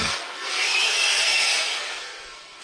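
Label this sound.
circular saw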